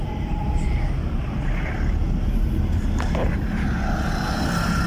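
Steady rumble of a car's engine and road noise heard from inside the cabin while riding.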